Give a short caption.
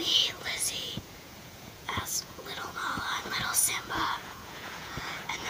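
A young boy whispering in short breathy phrases, with pauses between them.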